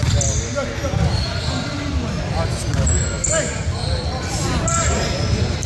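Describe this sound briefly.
Basketball game noise in a reverberant gym: a ball bouncing on the hardwood floor, sneakers squeaking and players and spectators talking and calling out.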